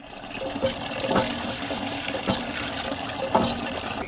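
Water gushing steadily from a hand pump's spout into a plastic bucket, with a few sharp knocks along the way.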